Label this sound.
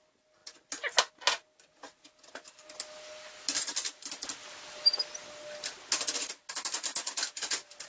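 metal tubing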